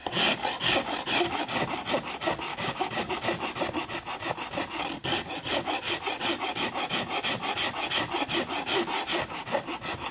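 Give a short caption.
Hand sanding of green filler and gel coat on a fiberglass rudder-bottom fairing: quick back-and-forth scraping strokes of abrasive on the glass.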